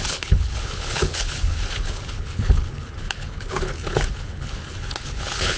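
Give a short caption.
Bubble wrap and plastic stretch film crinkling and rustling as a parcel's wrapping is cut and pulled open by hand, in quick irregular crackles.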